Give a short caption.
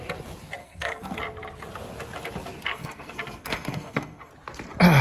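Small clicks and rattles of a red metal cover and screwdriver being handled in a gloved hand.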